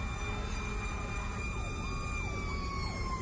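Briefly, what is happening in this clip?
Fire truck siren wailing from inside the cab.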